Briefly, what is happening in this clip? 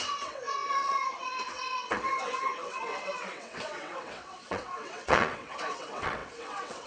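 Spectators' voices around a cage fight.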